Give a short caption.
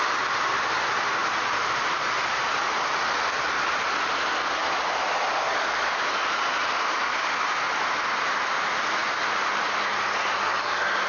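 Aircraft engines running with a steady, even rushing noise.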